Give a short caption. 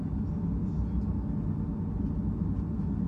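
Steady low rumble of cabin noise inside a Boeing 757-232 airliner: engines and airflow heard through the fuselage, even in level, with a faint steady hum above it.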